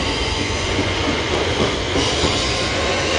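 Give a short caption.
Southeastern electric train pulling out of the platform: a low rumble of wheels on rail under a whine of several tones that slowly rises in pitch as it gathers speed.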